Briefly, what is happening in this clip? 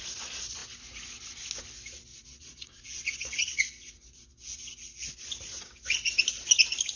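Vine charcoal scratching across drawing paper in quick back-and-forth shading strokes, laying in a dark background tone.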